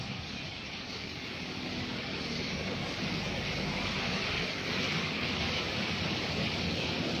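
A car's tyres hissing through a flooded road and throwing up a rushing spray of water, which swells in the middle and then eases, over passing motorcycle engines and steady rain.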